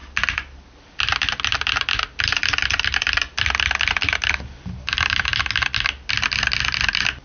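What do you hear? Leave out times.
Typing on a Nuphy Halo65 mechanical keyboard fitted with its stock Gateron Pro 2.0 Brown tactile switches and PBT keycaps.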